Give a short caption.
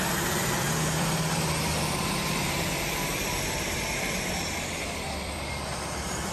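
Heavy diesel engine running steadily: a lowboy truck hauling a large Liebherr crawler excavator, with a low, even engine hum under a wash of mechanical noise.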